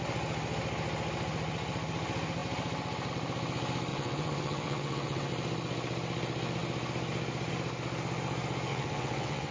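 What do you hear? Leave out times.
Band sawmill running with a steady, even drone from its drive and spinning blade while a large log moves through on the carriage.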